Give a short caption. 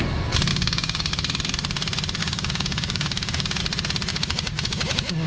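Air impact wrench hammering on a fire truck's wheel lug nuts, taking them off the old steel front wheel.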